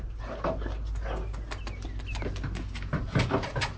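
A quick run of light knocks, a goat's hooves clattering on the shelter floor as she runs, growing louder near the end.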